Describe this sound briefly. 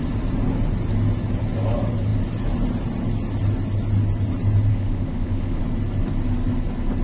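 Steady low rumble with a droning hum, typical of a ship's engines and machinery heard on board, under an even hiss of wind and sea noise.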